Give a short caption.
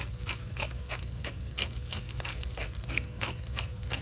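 Pepper grinder being twisted by hand.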